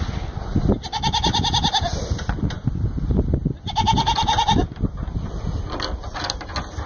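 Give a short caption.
Goats bleating.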